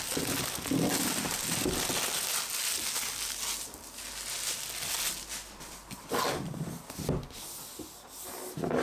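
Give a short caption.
Plastic shrink-wrap on a cardboard box being slit with a knife and peeled off, crinkling and crackling in irregular bursts. Later the cardboard box is handled and its top opened, with a few knocks on the table.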